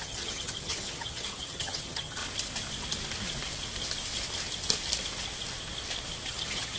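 A steady high insect drone with scattered small clicks and rustles of dry leaf litter as macaques shift and handle things on the ground; the sharpest click comes about four and a half seconds in.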